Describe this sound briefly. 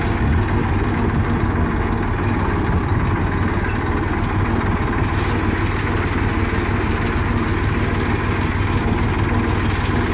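Farm tractor's diesel engine running steadily as the tractor drives along, heard close up from the driver's seat.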